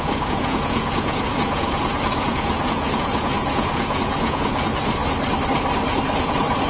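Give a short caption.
Vintage vertical single-cylinder stationary engine with twin flywheels running steadily.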